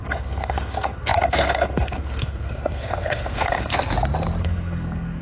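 Irregular clicks and knocks of hard toy cars being handled over rocks, the sharpest about a second in. A low steady hum comes in near the end.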